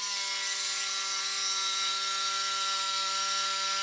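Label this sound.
jigsaw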